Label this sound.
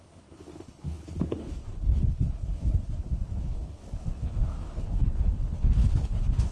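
wind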